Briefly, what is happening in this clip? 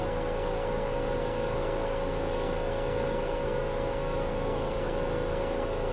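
Atwood Hydroflame 8520 RV propane furnace running on a test fire, its blower fan giving a steady hum and whir.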